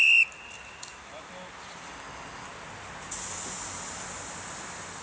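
One short, shrill whistle blast of about half a second: a railway conductor's whistle giving the departure signal for an EN57 electric multiple unit. A steady high hiss sets in a few seconds later over a low background rumble.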